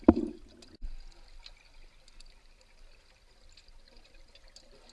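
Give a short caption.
Scuba diver's breathing heard underwater.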